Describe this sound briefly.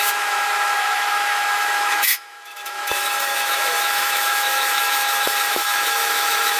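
MIG welding arc running steadily with a hissing crackle as .035 wire is fed into the joint, filling the gap around a new bushing on a steel dozer push arm.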